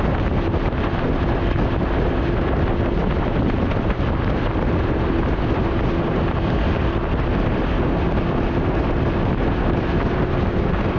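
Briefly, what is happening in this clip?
Wind rushing over the microphone while riding a Can-Am Ryker 900, with the steady hum of its three-cylinder engine underneath.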